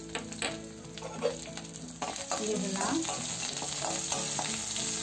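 A tempering of mustard seeds, curry leaves, dried red chillies, green chillies and ginger sizzling in hot oil in a metal kadai, stirred with a spatula that clicks and scrapes against the pan. The sizzle grows louder about two seconds in.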